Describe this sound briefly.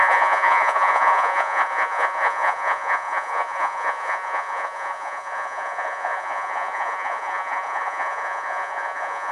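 Howes sound chip in a model Class 205 'Thumper' diesel-electric multiple unit playing the unit's English Electric diesel engine sound through the model's small speaker.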